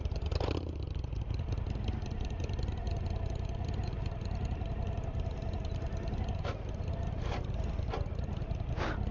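Suzuki V-Strom motorcycle engine running steadily while riding a rough dirt road, recorded from the moving bike, under a heavy low rumble of wind and road noise. A few sharp knocks, about five, come through as the bike bumps over the ruts.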